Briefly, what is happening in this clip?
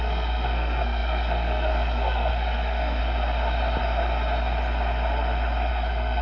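Weather alert radio speaker putting out steady static hiss over a constant low hum, from the NOAA Weather Radio signal.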